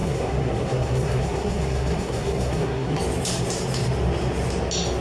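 Toothbrush bristles scrubbing a chrome sink faucet in rapid strokes, with a few louder scrapes in the second half, over a steady low hum.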